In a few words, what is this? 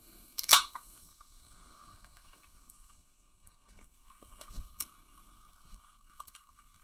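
soda can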